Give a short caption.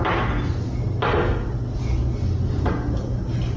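Soft butter slime made with air dry clay being kneaded and stirred by hand in a bowl: irregular sticky squelches and knocks.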